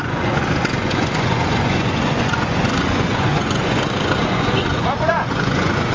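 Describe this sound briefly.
Busy city street ambience: a steady din of traffic and a crowd's voices.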